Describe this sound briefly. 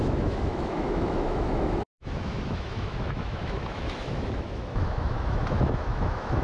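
Surf breaking and washing up the beach, with wind buffeting the microphone.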